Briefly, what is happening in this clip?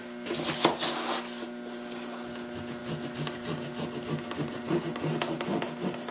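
Cobra Class 4 leather sewing machine running steadily, its needle stitching thick veg-tan leather with rapid, even strokes over a motor hum.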